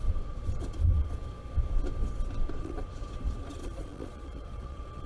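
Light handling sounds at a Creality Ender 5 Pro 3D printer during manual bed leveling: a sheet of paper slid and rubbed under the nozzle, with scattered soft knocks and small clicks from hands on the print head and frame. Under them run a steady low hum and a thin steady high tone.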